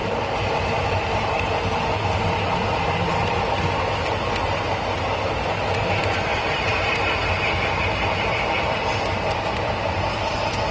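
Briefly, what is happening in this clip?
Model railroad freight train rolling past on the layout's track: a steady running sound with a few faint clicks from the wheels.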